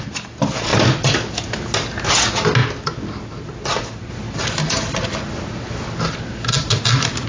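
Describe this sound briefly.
Small metal valve parts being handled.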